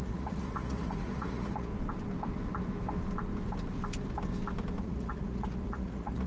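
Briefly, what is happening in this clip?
Scania truck cab on the move: a steady diesel engine and road rumble.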